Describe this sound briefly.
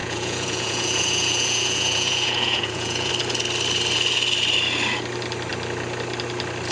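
Wood lathe running with a steady motor hum while a hand-held turning tool cuts the spinning box blank in several separate passes, each a loud hiss of shavings coming off.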